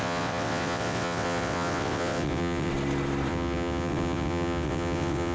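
Small microlight trike aircraft engine idling steadily, a buzzing, lawn-mower-like drone. Partway through the pitch changes abruptly to a slightly different steady note.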